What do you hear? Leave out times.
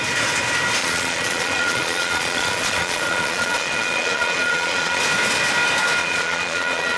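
Union Pacific double-stack container freight train rolling past, its wheels clattering over the rails in a steady rumble. Several steady high-pitched tones run over the noise throughout.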